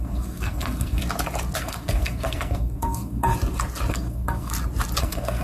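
Wooden spoon stirring a thick, wet red-pepper seasoning paste in a glass mixing bowl, faint, with many irregular light clicks and knocks as the spoon works through the paste.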